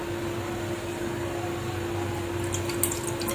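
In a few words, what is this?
pouring liquid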